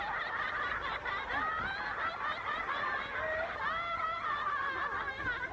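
Several women laughing and squealing together, their high voices overlapping.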